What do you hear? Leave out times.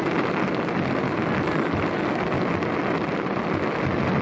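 Dense fireworks barrage: many aerial shells bursting at once while fountain effects fire along a bridge, their booms and crackle merging into one steady loud wash of noise, shot through with many small sharp cracks.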